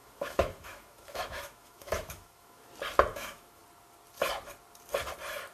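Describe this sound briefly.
Chef's knife dicing slightly frozen pork shoulder on a wooden cutting board.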